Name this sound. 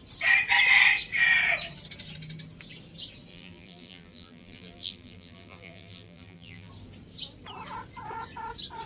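rooster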